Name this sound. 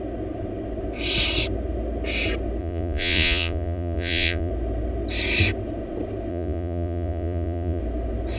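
barn owl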